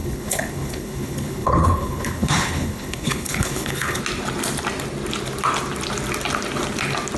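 Silicone spatula stirring a wet kimchi chili paste in a glass bowl: soft squishing with small scattered clicks, and a louder knock with a brief ring a little over a second in, followed by another sharp knock about a second later.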